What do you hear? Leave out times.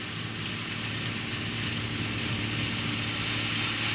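Combine harvester running in the field: a steady drone of its engine and threshing machinery with a strong low hum.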